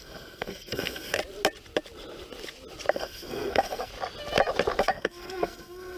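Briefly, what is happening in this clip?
Mountain bike rattling and clattering over a rough forest trail, with irregular sharp knocks and clanks as it hits bumps.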